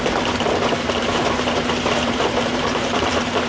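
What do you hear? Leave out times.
Rain pattering steadily, a dense crackle of many small drops.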